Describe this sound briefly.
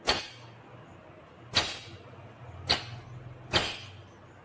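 Rose-ringed parakeet biting into a stick of crunchy food held in its foot.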